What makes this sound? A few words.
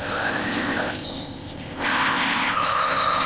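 RC excavator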